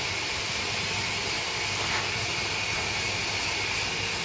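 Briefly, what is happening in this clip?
Jubilee-class steam locomotive 45699 'Galatea' standing in steam, giving off a steady, even hiss.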